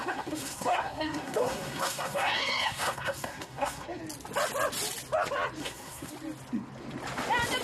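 Water splashing and sloshing in a small tarp-lined truck-bed pool while water pistols are squirted. Excited shouts and squeals of playing children and adults ride over it, with a long rising-and-falling yell about two seconds in and another burst of calls near the end.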